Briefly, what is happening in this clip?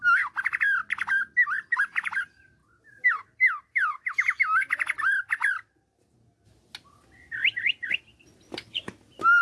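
White-rumped shama singing: loud, varied phrases of rapid trills, whistled glides and harsh chattering notes, coming in bursts separated by short pauses.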